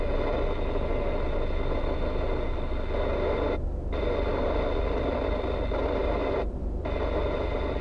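Steady low hum of a car idling, heard from inside the cabin, with a fainter hiss that cuts out briefly three or four times.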